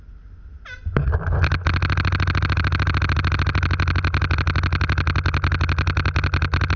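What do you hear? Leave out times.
Paintball marker firing in long, rapid strings of evenly spaced shots, heard close up through a camera mounted on the gun.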